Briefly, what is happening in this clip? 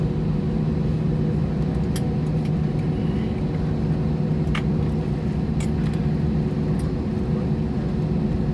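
Airbus A320's jet engines at idle heard from inside the cabin as the aircraft taxis slowly onto its stand: a steady low hum and drone over a rumble. A few faint clicks from the cabin come through.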